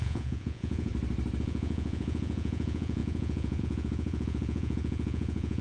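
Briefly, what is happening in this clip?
Honda CBR150R single-cylinder engine running loud through a carbon-fibre Yoshi RS5 slip-on exhaust.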